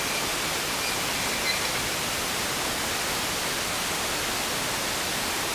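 Steady, even hiss of background noise with no distinct event in it.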